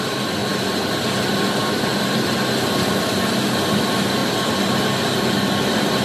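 Steady mechanical hum with a faint high whine, like a running fan or motor.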